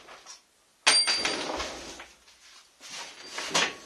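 Wooden bowl rings being handled on a wooden workbench: a few knocks and scrapes of wood on wood, with a sudden louder clatter about a second in that fades away, and short knocks near the end.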